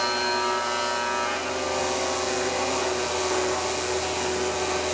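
TIG welding arc on an aluminium frame: a steady buzz and hiss.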